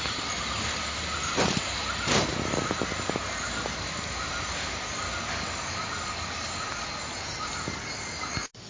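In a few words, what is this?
crow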